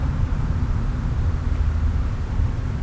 Linköping S, Schweden - Sweden, Stafsäter - bees in the forest
Inside a small forest part nearby the street. The sound of bees accompanied by some rare street traffic and the sound of a plane crossing the sky.
international soundmap - social ambiences and topographic field recordings